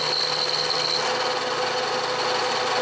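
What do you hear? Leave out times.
Vertical milling machine running with an end mill cutting a 45-degree chamfer on the corner of a small brass cylinder block: a steady whine over the cutting noise.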